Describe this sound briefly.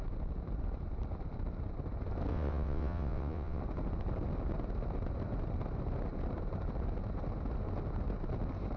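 Steady road rumble and wind buffeting on a camera mounted in the front wheel well of a lifted Toyota Tundra as it drives.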